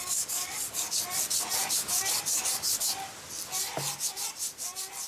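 A spinning top being ground back and forth against a sandstone block, rasping in quick even strokes of about four a second, with a single knock about four seconds in. This is the grinding stage that shapes the top.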